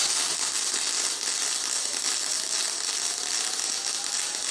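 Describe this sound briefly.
MIG welding arc from a Spoolmate 150 spool gun running .035 aluminum wire on eighth-inch aluminum plate at 21.5 volts and 400 inches a minute.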